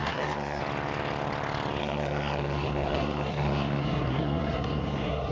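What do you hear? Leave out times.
Radial engines and propellers of a formation of Stearman biplanes climbing out after takeoff: a loud, steady multi-engine drone. Its pitch sinks slightly as the planes pass and pull away.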